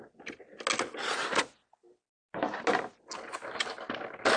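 Clear plastic lid being worked loose and pulled off a black plastic figure tray: scattered plastic clicks and rustles, with a louder snap near the end.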